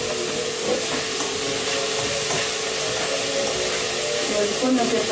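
Capsicum and onion sizzling in oil in a kadai on a gas burner while being stirred, a steady hiss with a steady hum underneath.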